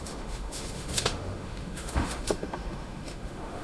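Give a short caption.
Kitchen knife shaving the papery sheaths off a fresh bamboo shoot.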